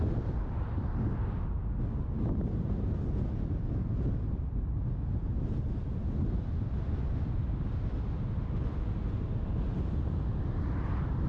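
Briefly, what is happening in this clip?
Car driving along an open road: steady road and tyre noise with wind buffeting the microphone.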